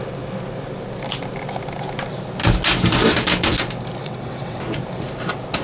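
Adhesive tape being worked by hand: a single click, then a short run of sharp crackling clicks about two and a half seconds in, with a few faint ticks near the end.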